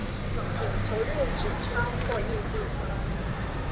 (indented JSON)
{
  "title": "彰化車站, Taiwan - walking in the Station",
  "date": "2017-03-01 08:20:00",
  "description": "From the station platform, Through the flyover, To the station exit, Use vending machines in the lobby",
  "latitude": "24.08",
  "longitude": "120.54",
  "altitude": "16",
  "timezone": "Asia/Taipei"
}